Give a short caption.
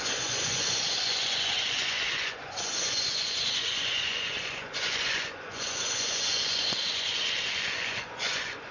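Turning tool cutting into a large log spinning on a wood lathe: a continuous scraping hiss of wood being shaved off, broken by many brief breaks.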